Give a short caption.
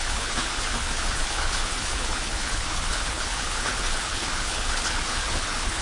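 Steady rain falling on a tin roof: a dense patter of drops with occasional louder single drips.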